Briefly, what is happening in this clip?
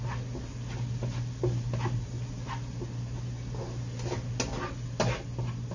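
A metal utensil scraping and clicking against a frying pan while stirring tuna sisig with beaten egg, the egg mixed in before it sets, over a steady sizzle and a low hum.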